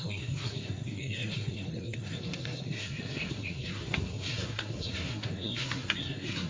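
Outdoor farm ambience: small birds chirping now and then, with a short arched call a little past the middle, over a steady low rumble and scattered faint clicks.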